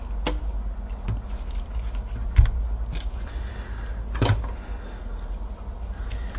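Handling noise as a laptop motherboard is lifted out of its casing and laid on a silicone mat: a few light clicks and knocks, with a louder dull thump a little after two seconds in, over a steady low hum.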